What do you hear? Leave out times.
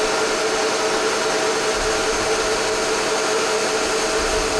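SEBO Automatic X7 upright vacuum cleaner switching on.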